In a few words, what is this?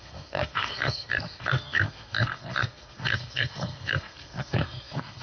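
antelope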